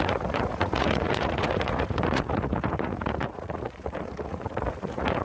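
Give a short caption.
Wind buffeting the microphone.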